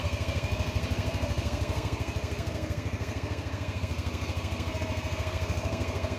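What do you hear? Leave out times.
2009 Suzuki Skywave 250 scooter's single-cylinder four-stroke engine running at a steady speed.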